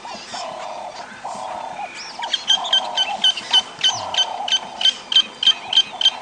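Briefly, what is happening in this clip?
Bush ambience of wild birds calling: runs of soft, low, evenly spaced calls with scattered higher chirps.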